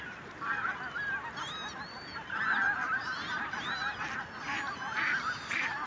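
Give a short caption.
A large flock of geese calling continuously, many overlapping calls at once, with occasional higher, thinner calls above them.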